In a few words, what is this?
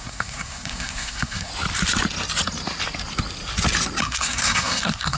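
camera handling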